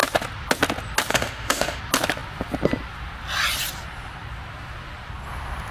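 A hammer striking the lid of an old white plastic laptop, about five sharp blows roughly half a second apart, then a few lighter knocks.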